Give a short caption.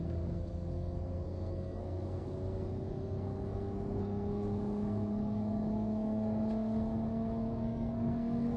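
Simulated sports-car engine and exhaust sound from a car-sound app, following a car driven at moderate throttle.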